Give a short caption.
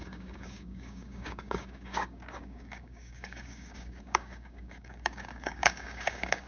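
Cardboard packaging being handled: light clicks, taps and short scrapes as a small cardboard box and card inserts are lifted and pulled out of the earbuds' retail box.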